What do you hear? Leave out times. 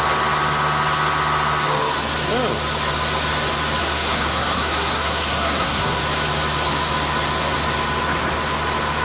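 FANUC Robodrill CNC machining centre running: a loud, steady mechanical hum under an even hiss.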